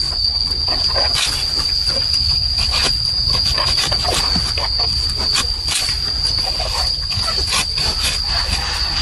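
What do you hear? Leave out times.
Steady high-pitched insect drone, with a number of sharp cracks or snaps scattered through it.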